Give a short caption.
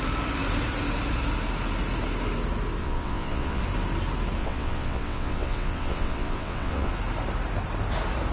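Steady street traffic: road vehicles passing, with a deep low rumble.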